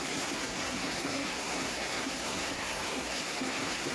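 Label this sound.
falling water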